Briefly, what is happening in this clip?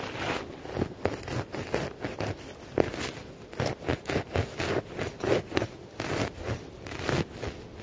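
A hand digger cutting through grass turf and soil.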